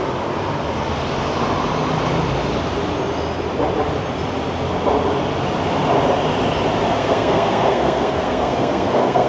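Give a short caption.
BTS Skytrain electric train running on the rails, a steady broad rolling noise.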